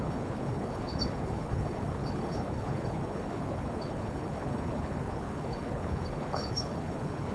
Trèves, France - The bell and Lola
Early on the morning, I recorded the bell. It was a so bad bad bell that I called it the cauldron ! Lola, a small dog, came to see the recorder and after came to see my breakfast (if it was good ?). The Trevezel, the river very near, makes noise, but I really wanted to record the bell that ringed all night as I was trying to sleep, and two times every hour please !
(And Lola had brakfast ;-)